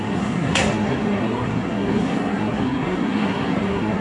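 NYC Subway work train led by an R32 car creeping slowly into the station: a steady low hum and rumble, with one brief, sharp high-pitched sound about a second in.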